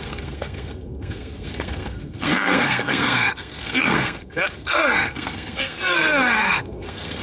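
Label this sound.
human voice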